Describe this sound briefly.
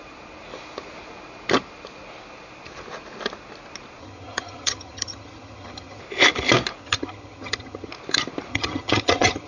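Hands assembling a 3D-printed mini table saw: hard plastic parts, a steel shaft and small screws, washers and nuts clicking and clinking against each other and the tabletop. The handling goes on irregularly.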